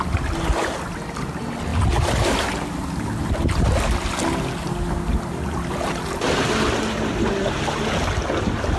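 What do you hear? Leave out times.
Water splashing and lapping against the hull of a Sea Pearl 21 sailboat under way in light wind, with wind on the microphone.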